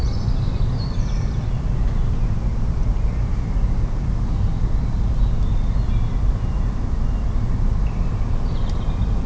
04:45 Berlin, Königsheide, Teich - pond ambience
Deutschland